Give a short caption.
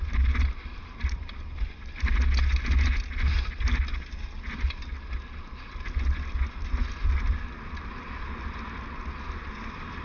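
Mountain bike riding over a leaf-covered dirt singletrack, heard from a camera mounted on the bike. The tyres roll over dry leaves and dirt, with irregular knocks and rumble as the bike jolts over the rough trail and wind on the microphone.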